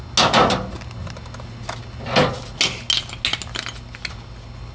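Skateboard being handled: two heavier knocks, then a quick run of sharp clicking and rattling from its metal trucks.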